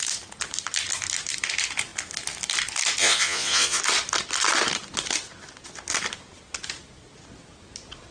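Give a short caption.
Foil wrapper of a Match Attax trading-card packet being torn open and crumpled by hand.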